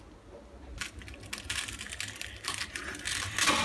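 Kitchen knife cutting through the crisp, puffed crackling skin of roast pork belly: dense crunchy crackling that starts about a second in and grows louder toward the end, the sign of well-crisped skin.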